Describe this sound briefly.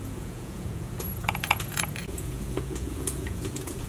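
Metal spoon scraping and tapping in a plastic bowl of cooked fish, picking the flesh off the bones.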